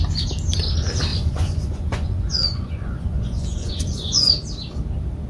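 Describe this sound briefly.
Small bird chirping: scattered high chirps.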